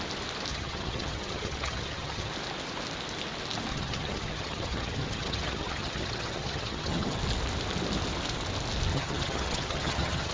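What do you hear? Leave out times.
Steady downpour of rain mixed with hail, the haze of falling water speckled with fine ticks of stones striking.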